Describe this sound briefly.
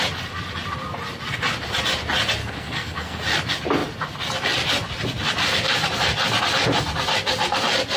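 Scouring pad scrubbing the plastic inner tub of a top-loading washing machine in runs of quick back-and-forth strokes.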